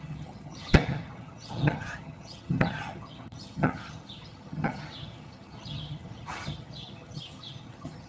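Kitchen knife cutting raw beef on a wooden cutting board, knocking sharply on the board about once a second. Small birds chirp steadily in the background.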